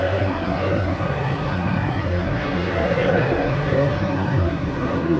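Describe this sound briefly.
Tohatsu M40C 40 hp two-stroke three-cylinder outboard running steadily under way, with water rushing along the aluminium hull.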